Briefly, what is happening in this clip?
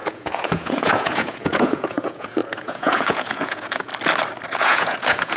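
Foil-wrapped Bowman baseball card packs crinkling and rustling in irregular bursts as they are handled, pulled out of a cardboard hobby box and stacked.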